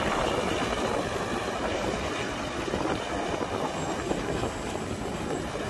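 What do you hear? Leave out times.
Excavator's diesel engine running steadily under load as it digs and loads dirt, with a few sharp clanks.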